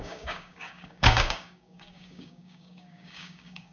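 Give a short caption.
Plastic craft tools being set down and handled on a tabletop.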